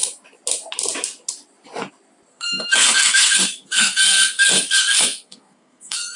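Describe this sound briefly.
A series of sharp mechanical clicks.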